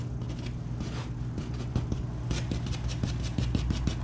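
Fingertip scratching through frost on a car's side window glass, a quick run of short scrapes that come thicker toward the end, over a steady low hum.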